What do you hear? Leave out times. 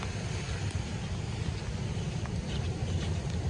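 Steady outdoor wind-and-rain ambience: wind rumbling on the microphone over a hiss of rain, with scattered light ticks.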